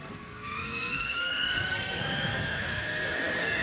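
Radio-controlled scale MD 500 helicopter spooling up on the ground, its motor and rotor whine rising steadily in pitch as head speed builds. It gets louder about a second in.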